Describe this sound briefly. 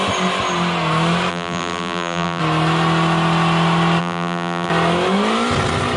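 Turbocharged 4G64 four-cylinder in a 1987 Chrysler Conquest doing a burnout, held at high revs over the screech of its spinning rear tyres.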